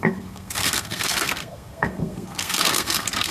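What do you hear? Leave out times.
Hands handling homemade sawdust-and-candle-wax firelighter blocks and setting them down on a split log: several short bursts of rustling with a few light knocks in between.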